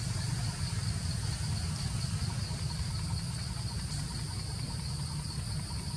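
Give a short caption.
Forest ambience: a steady, high-pitched insect drone over a continuous low rumble.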